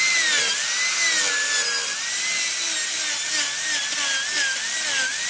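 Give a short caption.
Angle grinder running with its disc cutting into the rim of a wooden vase spinning on a lathe: a high whine that wavers up and down as the disc bites into the wood, over a steady hiss of grinding.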